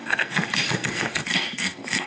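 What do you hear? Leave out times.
Kitchen knife chopping and slicing an onion on a wooden cutting board.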